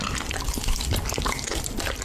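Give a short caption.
A border collie biting and chewing raw meat, with many quick, irregular wet crunches and chomps close to the microphone.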